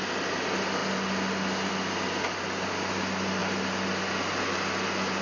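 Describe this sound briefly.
Over-the-row olive harvester's engine running steadily as the machine straddles and shakes a row of hedgerow olive trees.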